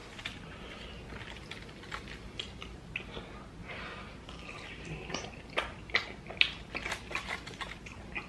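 Close-miked chewing and mouth sounds of a man eating pizza: wet clicks and smacks, sparse at first and coming thick and fast in the second half.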